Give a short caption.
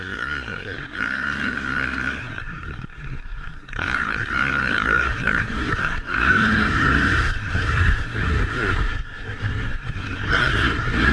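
Motocross bike engine revving up and down as it is ridden round a dirt track, heard close from an onboard camera.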